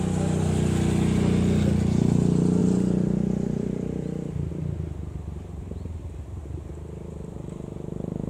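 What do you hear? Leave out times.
Diesel locomotive's engine running as it hauls a freight train past at a crawl.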